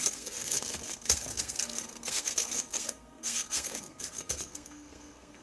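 Aluminium foil crinkling and crackling under hands pressing it into shape. The crinkling stops about four and a half seconds in.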